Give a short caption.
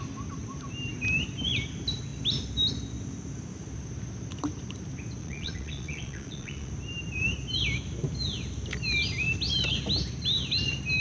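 Birds calling from the riverbank vegetation in bouts of quick, repeated chirping phrases, over a steady high-pitched insect drone.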